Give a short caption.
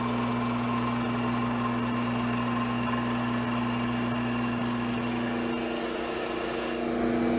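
CNC wood lathe cutting a spinning wooden spindle in roughing passes, with a shop vacuum running at the cutter for chip collection.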